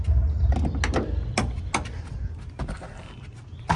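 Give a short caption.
Keys jangling with a few sharp clicks.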